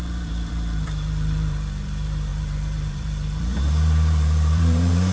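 Honda Ridgeline's 3.5-litre V6 running steadily at idle just after being started, then revved a little and held at a higher speed nearly four seconds in.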